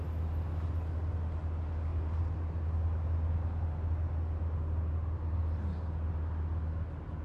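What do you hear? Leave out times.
Driving noise of a car heard from inside the cabin.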